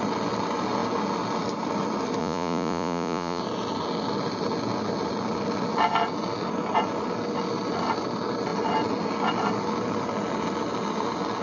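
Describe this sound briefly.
Handheld butane canister gas torch burning with a steady hiss while its flame heats a small metal spinner drum.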